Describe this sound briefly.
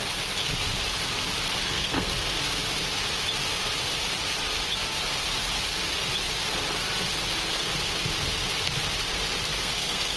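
Steady rain falling on a car's roof and windshield, heard from inside the cabin.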